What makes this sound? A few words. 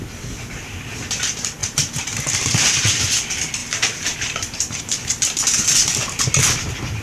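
rustling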